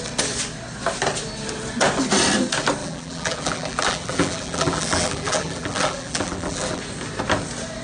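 Irregular small clicks and taps of a plastic toy dinosaur being handled and set on a wooden tabletop, with one sharper knock about two seconds in.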